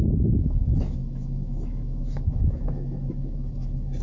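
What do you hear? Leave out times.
Pickup truck engine running at low speed, heard from inside the cab as the truck creeps backward with a trailer.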